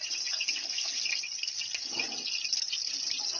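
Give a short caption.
Hot mustard oil sizzling steadily in a kadai as fried potato pieces are lifted out with a metal spoon.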